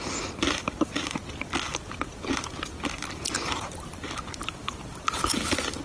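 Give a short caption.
Close-miked chewing of crunchy food: irregular sharp crunches and small mouth clicks.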